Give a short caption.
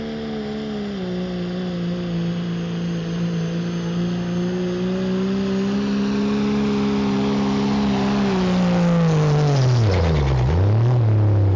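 Dodge Ram's Cummins turbo-diesel engine running under full load as the pickup pulls a weight-transfer sled.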